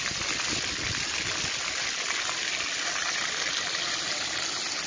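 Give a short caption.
Steady rush of running, splashing water.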